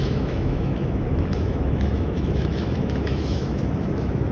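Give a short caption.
A small sheet of origami paper being folded and creased by hand on a glass tabletop.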